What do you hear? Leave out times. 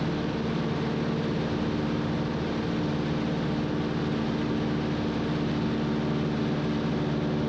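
Cessna 140's single piston engine and propeller droning steadily in flight, heard from inside the small cabin, with broad rushing noise under a constant engine hum.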